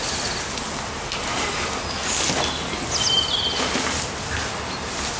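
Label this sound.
bird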